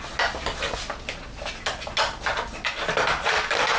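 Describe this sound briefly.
A dog working a wooden treat-puzzle board with plastic buttons on a laminate floor: repeated clattering, knocking and scraping of wood and plastic, in bursts.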